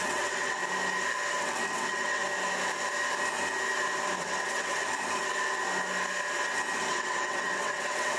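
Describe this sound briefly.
A 24-inch Värnamo metal shaper running steadily through a cut.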